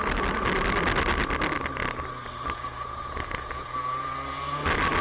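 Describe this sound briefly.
Onboard sound of a Rotax DD2 125cc two-stroke racing kart engine at racing speed, its revs rising and falling through the corners and straights.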